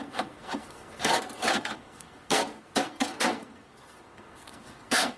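A series of short clunks and clicks from a stiff metal latch on a John Deere 110 backhoe loader being worked by hand, in small irregular groups, the loudest about five seconds in.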